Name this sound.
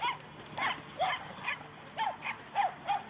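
dog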